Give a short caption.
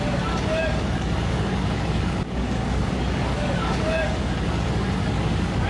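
Busy street ambience: a steady low hum of traffic with scattered voices of people chattering.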